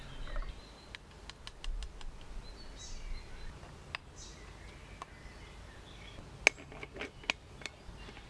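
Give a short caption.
Clicks, knocks and clinks of coffee gear being handled: a metal moka pot, an enamel mug and a jar set down and moved about, in short clusters. Birds chirp lightly in the background.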